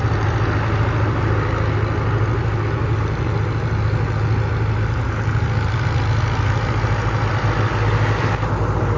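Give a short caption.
Cessna 208 Grand Caravan's Pratt & Whitney PT6A turboprop engine and propeller running with a steady low hum as the plane rolls out after touchdown and taxis toward the listener.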